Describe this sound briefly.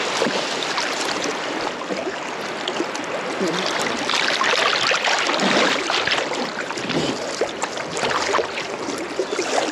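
Sea water splashing and sloshing as a swimmer strokes through it. The action camera is held right at the surface, so irregular splashes and water rushing over the microphone come through close and loud.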